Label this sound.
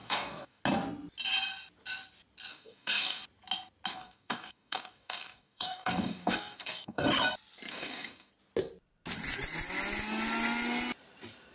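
spoon and plate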